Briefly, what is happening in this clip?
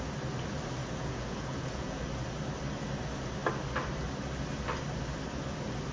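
Meat sizzling on a tabletop yakiniku grill over a steady low hum, with a few light clicks of chopsticks against a dish.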